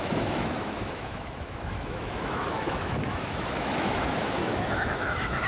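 Small sea waves breaking and washing through shallow surf, with wind rumbling on the microphone.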